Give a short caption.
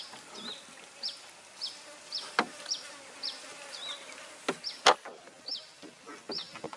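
An animal chirping.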